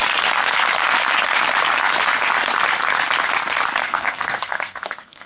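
Audience applauding: many hands clapping together, dying away about five seconds in.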